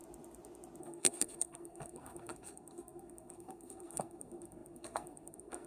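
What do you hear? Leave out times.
Metal knife and fork scraping and clicking against a plastic takeout container while steak is cut, with a few sharper clicks spread through, over a faint steady hum.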